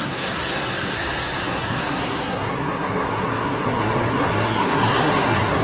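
Steady low rumble and hiss of outdoor background noise, a little louder in the second half.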